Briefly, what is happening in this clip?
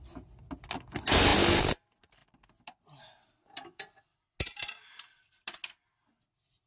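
Socket wrench work on the power steering pump bracket bolts: sharp metal clicks and clinks.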